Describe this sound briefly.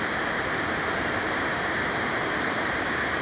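River water rushing steadily over a rocky ledge into white-water rapids, an unbroken even rush.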